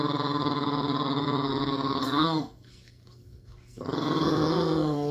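Small chihuahua-type dog growling while its nails are being clipped: two long, drawn-out growls with a pause of about a second between them.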